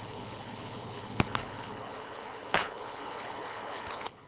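Crickets chirping: a steady, high pulsing trill repeating a few times a second, with a couple of faint clicks.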